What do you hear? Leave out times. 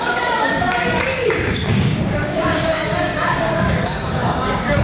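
Basketball game in a gymnasium: a ball bouncing on the hardwood court under steady, indistinct shouting from players and spectators, with the echo of a large hall.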